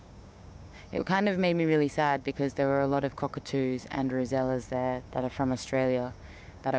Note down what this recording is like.
lingnan university, cats, cicadas, bow tie